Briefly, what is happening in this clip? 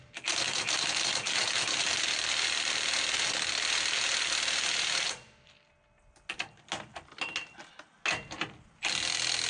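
Impact wrench hammering on a heavy truck's wheel lug nuts to break them loose: a short burst.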